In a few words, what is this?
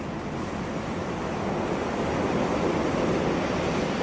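ocean waves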